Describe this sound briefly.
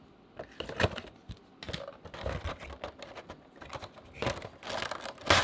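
Cardboard Funko Pop box and its plastic packaging being handled and opened.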